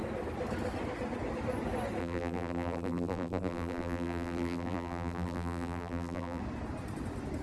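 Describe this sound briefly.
City street ambience: steady traffic noise from passing vehicles.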